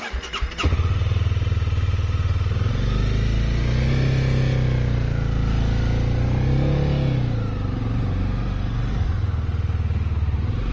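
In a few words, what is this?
motorcycle engine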